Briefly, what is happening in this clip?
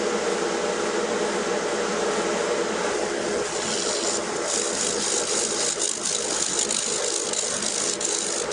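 Nova wood lathe running steadily while a scraper cuts the spinning spalted oak bowl, smoothing the hardened surface, with a rasping scrape coming and going over the motor hum.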